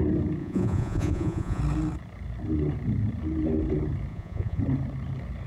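A man's low voice speaking quietly, with a rustle of paper lasting about a second and a half, starting about half a second in, as pages are handled.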